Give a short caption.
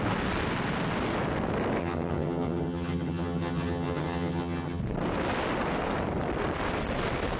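Heavy wind noise blasting across the camera microphone in skydiving freefall.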